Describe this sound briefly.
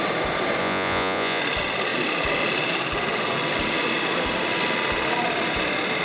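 Hegner wood lathe running with a wooden blank spinning as a hand-held gouge cuts it: a steady motor whine over the hiss and scrape of the cut.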